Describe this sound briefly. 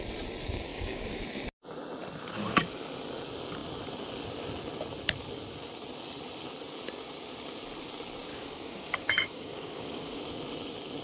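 Steady hiss of a small gas canister stove burning, with a few light clicks of metal cookware being handled.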